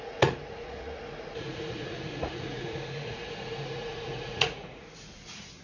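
FLSUN Super Racer delta 3D printer running with a steady fan hum, with a sharp click about half a second in and another a little before five seconds. After the second click the hum fades away as the printer loses power for a power-failure test.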